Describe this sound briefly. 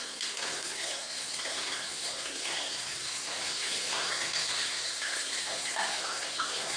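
Pieces of food deep-frying in a pan of hot oil: a steady sizzling hiss, with a metal spatula and tongs now and then knocking against the pan.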